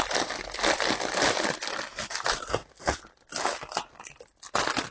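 Crinkling and rustling of thin clear plastic bags as a strip of sealed diamond painting drill bags is handled and pulled from its outer bag; irregular crackling with brief pauses about three and four and a half seconds in.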